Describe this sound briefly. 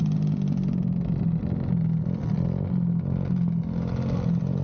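Sport ATV and dirt bike engines running on the move, revving up and down repeatedly over a steady low engine note.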